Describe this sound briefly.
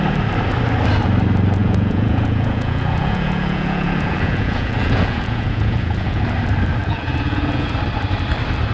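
Snowmobile engine running under way, its pitch rising and falling again and again as the machine speeds up and slows down.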